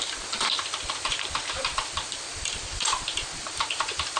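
Computer keyboard keys pressed one at a time, irregular scattered keystrokes rather than fast continuous typing, as a line of text is edited.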